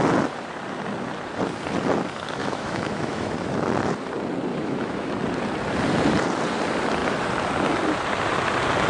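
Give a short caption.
Wind rushing and buffeting over a camera microphone in the airflow of a skydive, swelling and easing in gusts.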